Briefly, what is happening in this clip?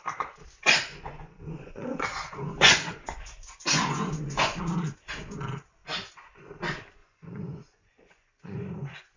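Small puppies play-growling in repeated low rumbles as they wrestle and tug over a plush toy, with short sharp barks mixed in.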